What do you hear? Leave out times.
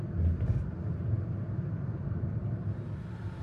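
Steady road and engine rumble of a vehicle driving along a highway.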